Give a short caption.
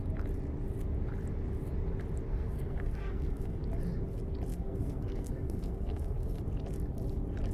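A dog gnawing and nibbling at its own paw.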